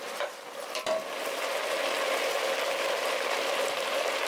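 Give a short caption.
Cauliflower sizzling in an uncovered aluminium saucepan, with a few light clinks of a utensil stirring.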